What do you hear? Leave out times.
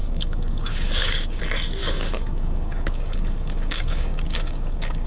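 Close-miked eating of crunchy fried chicken: crisp bites and chewing, with many short crackles and clicks. A steady low hum runs underneath.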